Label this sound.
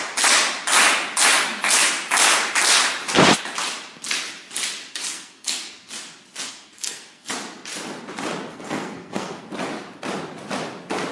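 hand claps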